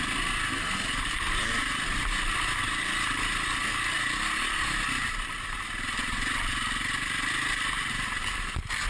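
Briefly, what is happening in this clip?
Dirt bike engine running and revving, its pitch rising and falling as the throttle opens and closes, over a steady rushing hiss.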